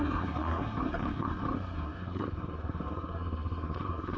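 Dirt bike engine running under the rider as it climbs a dirt trail, with some chassis clatter. The engine note is stronger early on and eases off about halfway through as the bike slows.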